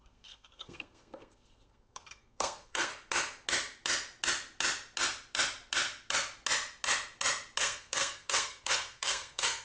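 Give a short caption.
Hammer striking a punch to drive out an electric unicycle's tight steel pedal pin.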